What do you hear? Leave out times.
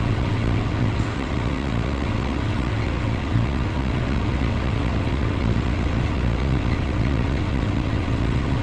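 A steady low hum under an even hiss, with no speech.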